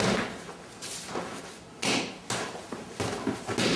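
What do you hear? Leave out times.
Hand strikes (slaps, back fists and hammer fists) on a freestanding punching bag and its movable striking arm: about six sharp, irregularly spaced smacks and knocks, with lighter knocks between.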